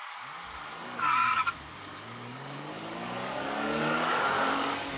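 Car engine revving up, its pitch rising steadily over several seconds, with a short, loud tire squeal about a second in.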